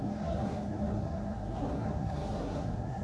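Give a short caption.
Kawasaki Heavy Industries C151 metro train running at speed, heard from inside the carriage: a steady rumble of wheels on rail with a steady motor whine over it.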